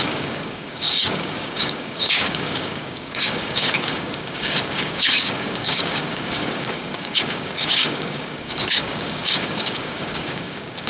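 Game cards being slid off a deck one at a time by hand: faint, short papery scrapes about once a second.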